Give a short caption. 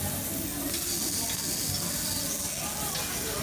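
Thin-sliced beef and shrimp sizzling on a tabletop grill grate, with metal tongs clicking against the grate as the pieces are turned over.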